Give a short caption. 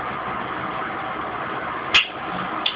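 Homemade copper-coil alcohol jet stove burning with a steady rushing noise under a pan of frying eggs and bacon. A handful of sharp clicks and pops come through it.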